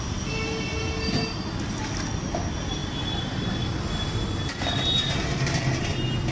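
Busy street traffic noise: a steady low din of passing motorbikes and rickshaws, with thin high-pitched squealing tones on top, the longest lasting a few seconds from about the middle.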